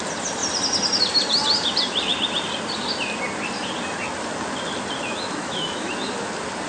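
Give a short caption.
Steady hiss of heavy rain.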